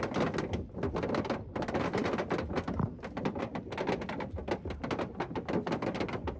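Puppy digging with its front paws in dirt and debris: rapid, continuous scratching with a few brief pauses.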